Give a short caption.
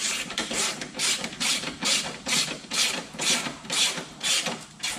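Hand ratchet on a long extension clicking through repeated strokes as a bolt is turned. The clicks come in runs of rapid ticks with short pauses between them.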